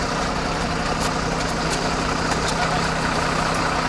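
Fire truck engine idling with a steady low hum, with a few faint clicks over it.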